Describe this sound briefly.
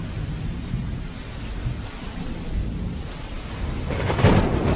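Thunderstorm: steady rain with low rolling thunder.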